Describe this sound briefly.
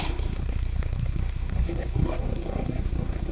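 A steady low rumble throughout.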